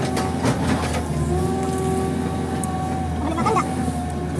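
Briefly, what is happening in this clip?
PC200 hydraulic excavator running under load, heard from inside the cab: a steady engine drone with a whine from the hydraulics, and scattered knocks as the bucket digs.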